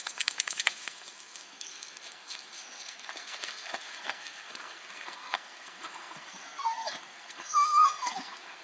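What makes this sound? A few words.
dog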